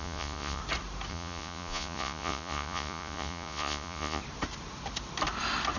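A paint sponge dabbed repeatedly against the embossed plastic brick wall of a model house, giving irregular light taps and clicks over a steady low hum.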